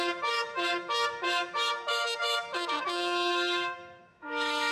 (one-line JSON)
{"title": "vianden, castle, flourish", "date": "2011-08-08 17:49:00", "description": "Three trumpet horns playing a medieval flourish. Exampel one of two. Recorded at the annual medieval castle festival inside the gallery hall of the castle.\nVianden, Schloss, Fanfare\nDrei Horntrompeten spielen eine mittelalterliche Fanfare. Beispiel 1 von 2. Aufgenommen beim jährlichen Mittelalterfest im Schloss in der Halle des Schlosses.\nVianden, château, fioriture\nTrois trompettes jouant une fioriture médiévale. Exemple 1 sur 2. Enregistré lors du festival médiéval annuel au château, à l’intérieur du hall du château.\nProject - Klangraum Our - topographic field recordings, sound objects and social ambiences", "latitude": "49.94", "longitude": "6.20", "altitude": "291", "timezone": "Europe/Luxembourg"}